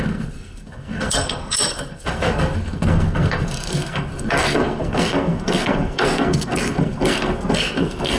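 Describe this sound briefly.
A ratchet wrench with a socket clicks in quick runs as the last engine mounting bolt is wound out. The clicking thins out later, and there are a couple of louder metallic knocks.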